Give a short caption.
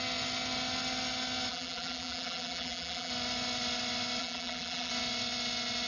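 Whine of a small FPV quadcopter's four brushless motors (1806 2400Kv) and propellers in flight, picked up by the camera on the frame. A steady, loud whine with a rushing hiss.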